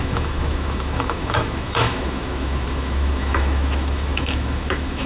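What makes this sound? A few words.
screwdriver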